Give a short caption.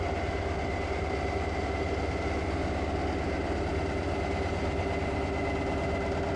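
Vintage electric locomotive at a station: a steady deep electrical hum with several held whining tones from its motors and cooling blowers.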